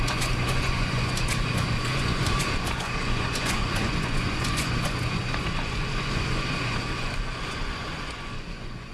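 Snowmobile engine running steadily at cruising speed, a steady whine over a low rumble, with scattered sharp ticks and knocks from the ride. The sound fades out near the end.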